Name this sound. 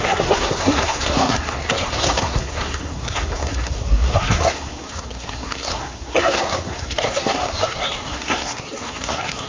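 lake water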